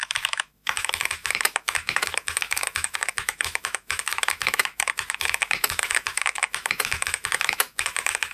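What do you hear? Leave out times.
Typing on a Womier G75 gasket-mounted mechanical keyboard with lubed Coffee linear switches, a polycarbonate plate and factory IXPE and EVA foam dampening. It starts with a few scattered keystrokes.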